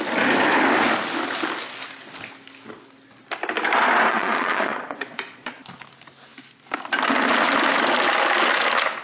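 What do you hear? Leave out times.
Range cubes (dry pelleted cattle feed) being scooped from a bulk tote and poured into plastic buckets.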